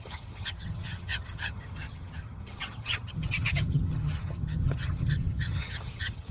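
Boston terrier puppy giving many short, high-pitched barks as she romps. A heavy low rumble on the microphone runs from about three to six seconds in.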